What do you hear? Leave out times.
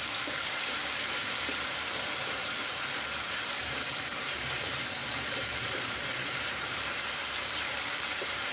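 Ginger-garlic and green chilli paste frying in hot oil, a steady sizzle, with a spatula stirring it around the pan.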